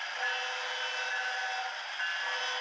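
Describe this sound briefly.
Sound-decoder-equipped Bachmann HO model diesel locomotives running, with diesel engine sound from their small onboard speakers. The multi-note horn blows a short blast.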